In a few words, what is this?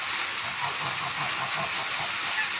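goose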